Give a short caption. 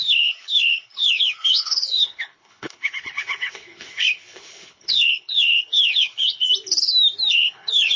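Oriental magpie-robin (kacer) singing loudly in bursts of rapid, varied whistled notes, many sweeping sharply downward, with short pauses between phrases.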